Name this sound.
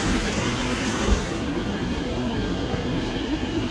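dam spillway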